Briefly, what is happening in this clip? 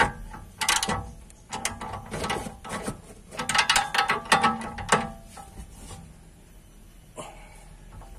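Ratchet socket wrench clicking in repeated bursts as it tightens a stabilizer link nut, one burst with each swing of the handle.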